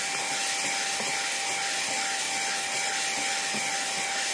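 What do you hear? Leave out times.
Electric hand mixer running with a steady whine as its beaters whisk egg, sugar and emulsifier batter in a metal bowl, beating it pale and thick.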